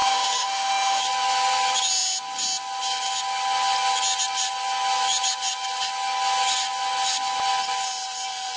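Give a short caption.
Workshop power tools working the steel of a knife blank.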